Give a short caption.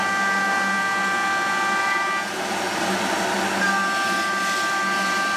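CNC milling machine's end mill cutting steel.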